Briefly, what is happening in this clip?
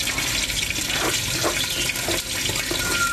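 Steady hiss and bubbling of water heating in a large aluminium pot on a gas flame as basmati rice is tipped in and stirred with a metal ladle. A few brief knocks of the ladle against the pot are heard.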